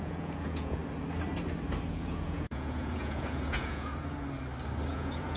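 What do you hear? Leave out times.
Caterpillar D8R bulldozer working under load: its diesel engine runs heavily, its pitch rising and falling as it works, over the clank of its steel tracks.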